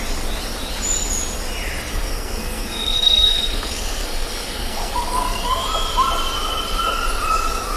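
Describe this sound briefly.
Birds calling.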